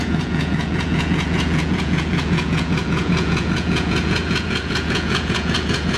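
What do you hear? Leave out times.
ALCO WDG3A diesel locomotive's V16 four-stroke DL560C engine working hard as it pulls a passenger train away, chugging with a rapid, steady beat, along with the coaches rumbling over the rails.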